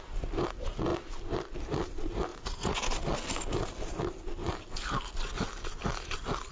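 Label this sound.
ice chewing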